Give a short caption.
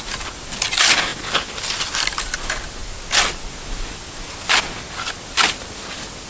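Footsteps crunching in snow.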